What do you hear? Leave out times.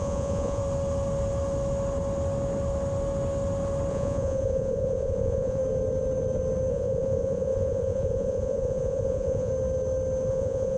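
An FMS Futura's 80mm electric ducted fan whining at a steady pitch over heavy wind rush.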